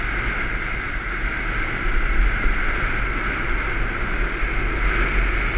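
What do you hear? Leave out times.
Wind buffeting the microphone in a steady low rumble, over an even road noise from the moving camera.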